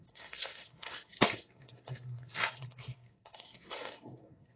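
Clear plastic wrapper of a trading card pack crinkling and tearing as it is pulled open by hand, in several irregular bursts with one sharp snap about one and a half seconds in.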